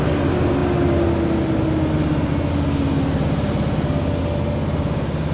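Engine of a loaded diesel truck running steadily on the road, with a tone that falls slowly in pitch over a few seconds starting about half a second in.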